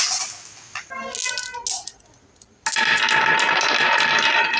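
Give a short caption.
A handful of marbles rolling and clattering down the wavy groove of a wooden marble slope.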